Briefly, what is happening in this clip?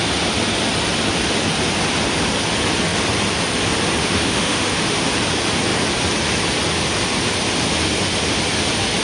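Steady rush of waterfalls and cascading stream water.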